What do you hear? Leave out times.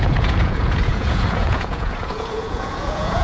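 Wind rushing over the microphone as a pit bike is ridden around a dirt track, with the bike's running noise beneath.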